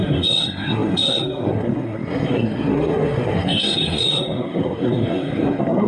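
Steady road traffic noise, with vehicle horns beeping in short pairs: two beeps about half a second and a second in, and two more about four seconds in.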